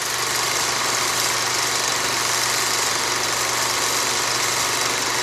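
A steady mechanical running noise, an even hiss over a low hum, fading in at the start and holding level.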